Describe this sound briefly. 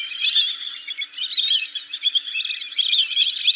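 A flock of lesser whistling ducks calling.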